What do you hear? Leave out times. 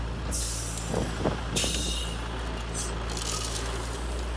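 Radio-controlled construction models running: a steady low machine hum that shifts pitch in steps.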